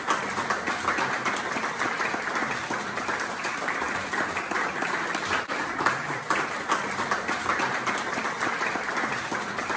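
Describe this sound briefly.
A small audience applauding, a dense and steady patter of hand claps.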